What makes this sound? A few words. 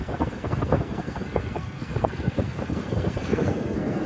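vehicle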